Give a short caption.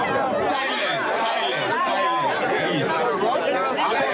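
Speech: a man talking loudly into a hand-held microphone over the chatter of a dense crowd, with several voices overlapping.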